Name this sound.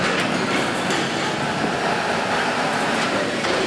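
machinery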